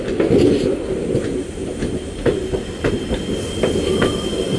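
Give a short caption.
EG2Tv 'Ivolga' electric train rolling slowly past at close range as it pulls in, its wheels clicking irregularly over the rail joints over a steady rumble.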